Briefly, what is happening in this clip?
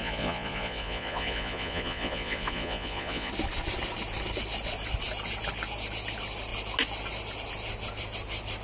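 Water being poured into a plastic backpack sprayer tank, splashing and gurgling.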